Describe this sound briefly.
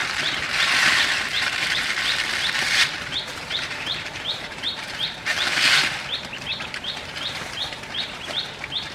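Ducklings peeping.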